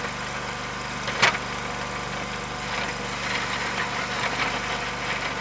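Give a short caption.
Ventrac SSV sidewalk snow vehicle's engine running steadily while clearing snow.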